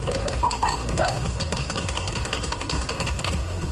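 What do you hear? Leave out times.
Metal spoon stirring briskly in a stainless steel tumbler: a rapid, continuous clinking and scraping against the tumbler's sides.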